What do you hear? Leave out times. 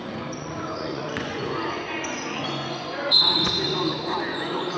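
Indoor basketball game: a basketball bouncing on the gym floor amid players' voices calling out, in a large echoing hall.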